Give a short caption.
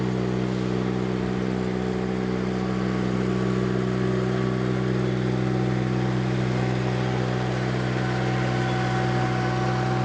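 Kubota gas engine of a newly built Ventrac tractor running on its first test start on the assembly line.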